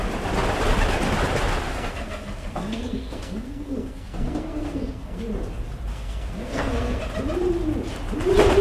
mooste, estonia, pidgeons in a abandoned farm building
Põlvamaa, Estonia, 23 April